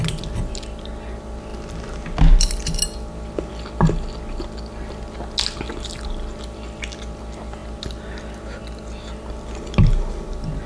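Person chewing a mouthful of instant noodles, with four sharp clicks or knocks, the loudest about two and a half seconds in and another near the end.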